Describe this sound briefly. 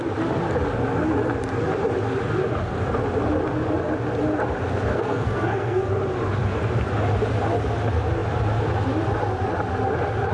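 Jet ski engines running hard at racing speed, their pitch wavering up and down as the craft pass and turn.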